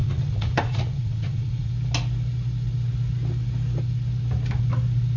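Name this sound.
pots and pans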